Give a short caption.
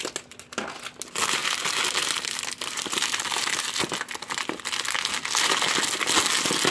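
Foil wrapper of a Kinder Surprise Maxi chocolate egg crinkling as hands grip it and pull at the twisted top to open it.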